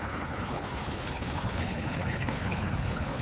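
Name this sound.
traffic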